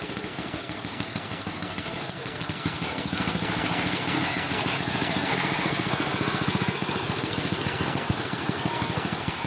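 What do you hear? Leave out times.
Small engine of a 7½-inch-gauge ride-on miniature locomotive running with a rapid, even chugging.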